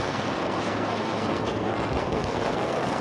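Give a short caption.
Steady rush of wind and road noise from a motorbike on the move, the airflow buffeting the camera's microphone and covering most of the engine.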